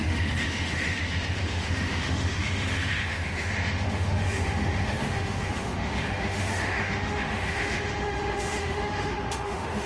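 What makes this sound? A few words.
passenger train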